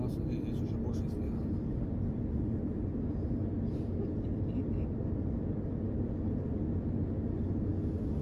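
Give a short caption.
Steady road and engine drone inside a moving car's cabin.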